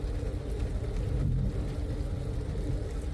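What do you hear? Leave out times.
A steady low hum inside a parked car.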